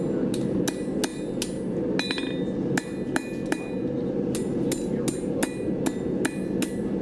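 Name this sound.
hammer and anvil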